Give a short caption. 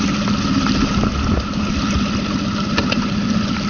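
Small outboard motor on an inflatable boat idling steadily, with river water running and lapping along the hull and a few light knocks.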